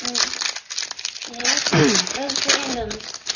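Foil wrapper of an Upper Deck hockey card pack being torn open by hand, crinkling and crackling throughout. A voice speaks briefly about halfway through.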